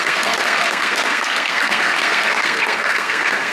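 Audience applauding in a large hall: a dense, steady clatter of many hands, with some sharp claps close by.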